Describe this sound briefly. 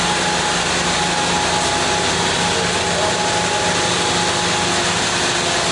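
Steady hum of running shop machinery.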